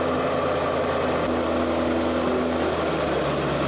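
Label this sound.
car engine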